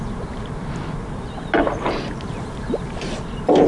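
A smallmouth bass being netted with a landing net at the side of an aluminum boat: two sudden sharp sounds about two seconds apart, over a steady low background rumble.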